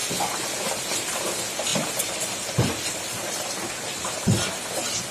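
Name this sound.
rain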